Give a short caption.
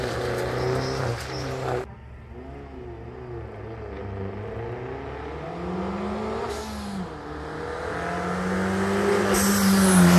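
Rally car engines at full throttle, one car after another, accelerating hard up a hill-climb course.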